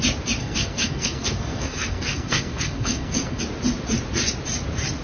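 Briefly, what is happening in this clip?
Double-edge safety razor (Dublin Shaving Co. razor with a Treet platinum blade) cutting lathered stubble on the upper lip and chin.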